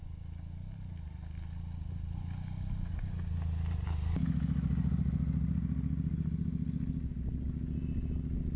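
Benelli TRK 502X's parallel-twin engine running as the motorcycle is ridden off, growing louder, with a change in its note about four seconds in.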